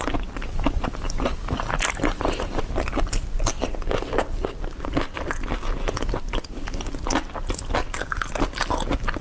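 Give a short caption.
Close-miked biting, chewing and crunching of whole marinated shrimp, a dense run of wet mouth sounds and small crackles as shell and flesh are bitten.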